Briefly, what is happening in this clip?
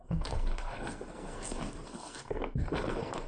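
Rustling and crinkling of a clear vinyl zippered bag and jacket fabric as a folded jacket is pulled out and handled, with light knocks of packaging being set down.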